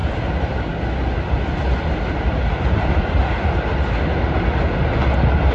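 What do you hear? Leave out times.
Wagons of a fast freight train rolling past, wheels clattering over the rail joints.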